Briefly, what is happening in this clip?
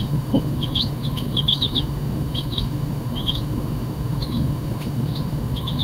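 Silver Laced Wyandotte chicks peeping softly: short high cheeps, often in quick runs of two to four, scattered throughout.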